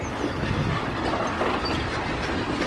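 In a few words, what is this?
freight train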